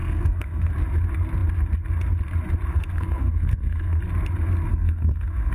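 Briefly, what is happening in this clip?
Steady low rumble of road vibration and wind on a seat-post-mounted GoPro Hero 2 in its housing, on a bicycle rolling along a paved road.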